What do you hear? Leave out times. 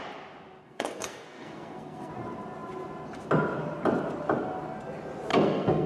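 Pneumatic impact wrench going in repeated bursts on the van's front hub and brake assembly during reassembly.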